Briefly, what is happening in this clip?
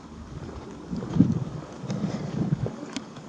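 Outdoor street sound with wind on the microphone and a few soft footsteps and scuffs on a stone pavement as the person filming walks along.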